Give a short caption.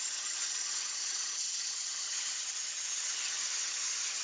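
Plasma cutter torch on a CNC table: a steady hum.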